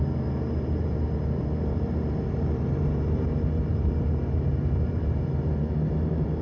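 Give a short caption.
Motorcycle engine running at cruising speed under a steady rush of wind, heard from the rider's seat.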